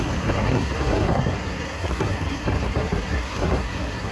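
Auto rickshaw (tuk-tuk) driving along, heard from inside its open cabin: a steady engine drone with frequent irregular knocks and rattles.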